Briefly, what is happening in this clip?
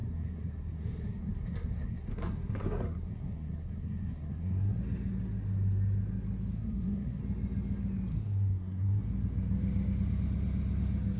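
GMC pickup truck's engine running under load as it tows a travel trailer slowly.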